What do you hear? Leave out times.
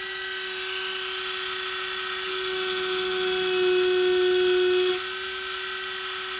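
Dremel rotary tool with a small round engraving bit spinning at about 20,000 RPM, a steady high whine that grows louder in several stretches as the bit bears on weathered, cracked wood.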